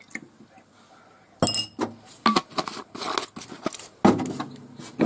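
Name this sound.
handling noise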